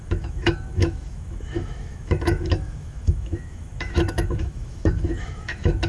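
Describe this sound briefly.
Irregular metallic clicking and tapping as a hand tool works at a propeller's shaft nut and hub.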